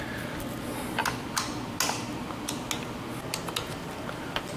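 Torque wrench clicking: about nine sharp, irregular clicks as it is set to 50 inch-pounds and worked on the nuts holding down a Holley Sniper 2 EFI throttle body.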